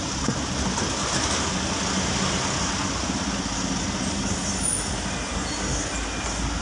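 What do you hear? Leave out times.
Engine hum and road noise of a car driving slowly through city street traffic, with a few light knocks.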